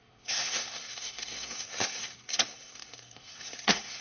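Christmas tissue paper crinkling and rustling as a cat burrows its head into it. The noise starts suddenly about half a second in, with a few sharper crackles along the way.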